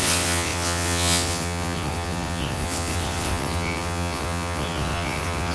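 Outdoor ambience: a steady low rumble of wind on the microphone, with a few short, faint bird chirps in the second half.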